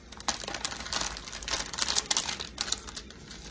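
Small clear plastic zip bags of diamond-painting drills crinkling and rustling as they are handled and sorted. The crackling is irregular and thins out near the end.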